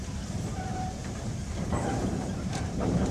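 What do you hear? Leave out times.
Cab of an antique steam locomotive under way: a steady low rumble and rattle from the running engine and train.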